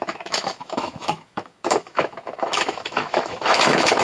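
Makeup items and their plastic container being handled: irregular small clicks and knocks, with a louder rustling scrape about three and a half seconds in.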